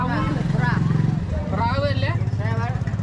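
People talking over the steady low drone of an engine running.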